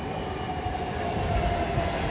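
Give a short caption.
Ride noise inside a moving BART Legacy Fleet car: the steady rumble of the running train.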